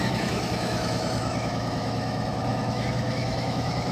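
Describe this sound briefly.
Sound kit in a Kyosho Blizzard SR RC snowcat playing a steady simulated engine sound through its speaker while the model drives.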